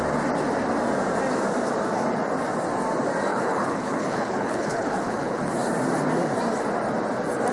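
Steady murmur of a congregation talking among themselves in a large church, many voices blending into one babble. The organ's last chord dies away in the first half-second.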